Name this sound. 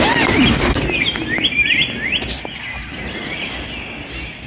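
birds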